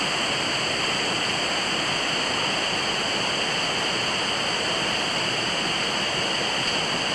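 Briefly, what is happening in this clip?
Waterfall pouring onto rocks: a steady, unbroken rush of falling water.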